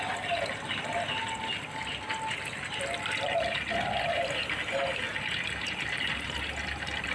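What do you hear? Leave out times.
Aquarium saltwater trickling and dripping as a swing-arm hydrometer is dipped into the tank and filled for a salinity reading.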